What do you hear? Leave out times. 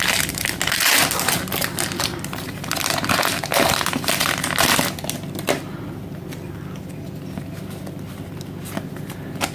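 Foil wrapper of a Pokémon Generations booster pack crinkling and tearing as it is ripped open by hand.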